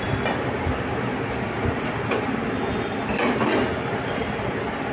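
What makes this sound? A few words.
spatula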